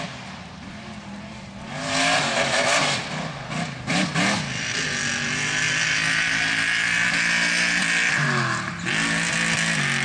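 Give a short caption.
Tube-chassis race buggy engines at full throttle on a mud course, the revs rising and falling as they drive.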